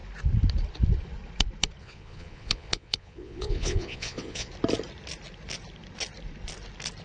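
A wooden stick prying at gravel and stones in wet ground, making irregular sharp clicks and scrapes, with a couple of low thumps about half a second to half a second in.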